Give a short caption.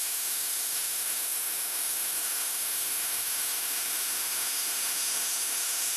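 A few scattered clicks and knocks of metal handling.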